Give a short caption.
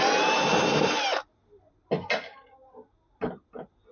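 Electric screwdriver backing out the screws of a TV's plastic back cover, in five short runs, each ending in a falling whine as the motor stops. Short clicks and knocks come between the runs as the screws are handled.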